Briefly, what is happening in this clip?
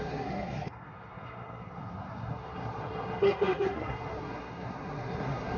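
Motorway traffic rushing past.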